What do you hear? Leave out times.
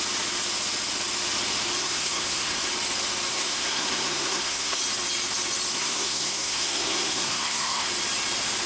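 Sawmill band saw machinery running steadily: a constant engine hum with a loud high hiss and no change in pace.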